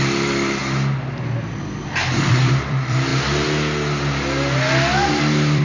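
Forklift engine running and revving as the truck is driven about, a steady low hum whose note shifts up and down.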